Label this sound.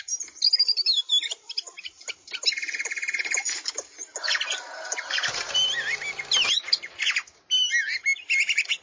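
songbird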